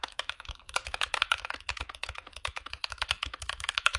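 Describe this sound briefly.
Continuous fast typing on a GK61 mechanical keyboard fitted with lubed Gateron Optical Red linear switches: a rapid run of keystroke clacks, broken by a few brief pauses.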